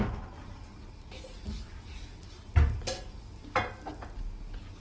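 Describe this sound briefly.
A plastic slotted spoon stirring and scraping a melted butter and cornmeal mixture in a nonstick frying pan. There are a few short scrapes or knocks of the spoon against the pan.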